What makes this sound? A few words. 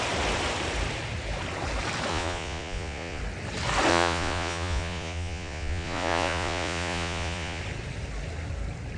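sea waves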